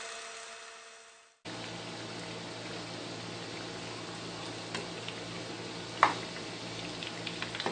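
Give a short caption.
Breadcrumb-coated bread pockets frying in hot oil in a pan.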